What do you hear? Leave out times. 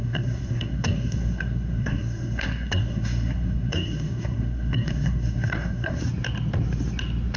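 Wooden handled rolling pin rolled back and forth over a clay slab.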